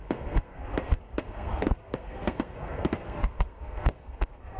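Rapid-fire fireworks barrage: shells bursting in quick succession, about three sharp bangs a second over a steady low rumble.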